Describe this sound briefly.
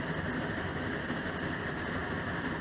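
Geared steam locomotive and its train running steadily, heard from aboard: a continuous din of engine working and the rumble of the cars on the track.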